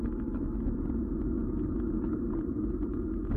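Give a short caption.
Steady, muffled rumble of an e-bike riding over a wet, rough road, picked up through the camera's waterproof case.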